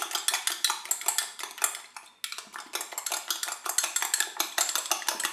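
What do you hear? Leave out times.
Egg mixture being beaten by hand with a utensil in a glass Pyrex measuring jug: rapid clinking of the utensil against the glass.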